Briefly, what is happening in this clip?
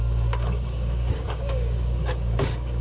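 Heavy diesel engines running, first a JCB 3DX backhoe loader working its digging arm with a steady low drone and several sharp knocks.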